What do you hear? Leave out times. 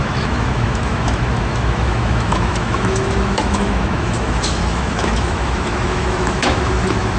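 Tennis ball struck by rackets during a rally on a hard court.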